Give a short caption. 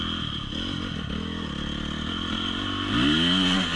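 Enduro dirt bike engine being ridden off-road, its pitch repeatedly rising and falling as the throttle is opened and closed.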